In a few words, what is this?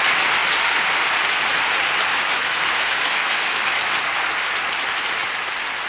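applause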